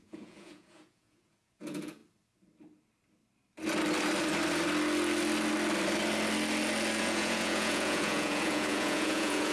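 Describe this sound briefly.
Corded electric jigsaw cutting through a wooden board, running steadily.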